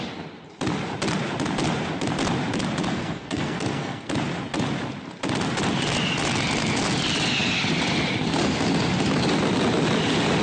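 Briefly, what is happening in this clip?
Ground firework battery (batteria bolognese) going off.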